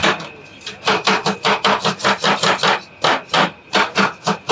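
Metal spatula chopping ice cream mix on the frozen steel cold plate of a rolled ice cream counter: one sharp hit, then from about a second in a fast, even run of taps, about five a second.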